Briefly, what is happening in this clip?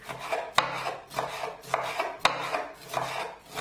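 Kitchen knife dicing strips of green pepper on a wooden cutting board.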